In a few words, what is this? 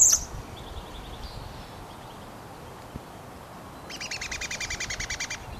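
songbird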